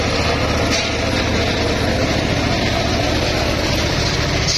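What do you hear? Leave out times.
Homemade table circular saw running and ripping a log lengthwise into boards: a steady low drone under a high cutting hiss that eases off and comes back several times as the log is pushed through the blade.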